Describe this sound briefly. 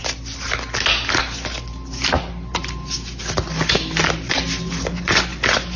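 Tarot cards being shuffled and handled: a run of irregular soft flicks and taps.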